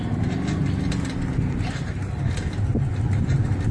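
Motor vehicle running along a road: a steady low rumble with an engine hum that swells and fades over the first couple of seconds, and a short knock about three seconds in.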